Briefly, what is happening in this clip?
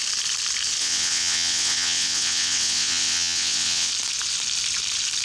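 Breaded food shallow-frying in hot oil in a pan over a wood fire: a steady sizzle with scattered small pops and clicks.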